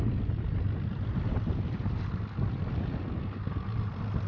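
Wind buffeting the microphone at sea and water moving against the boat, with a steady low hum underneath.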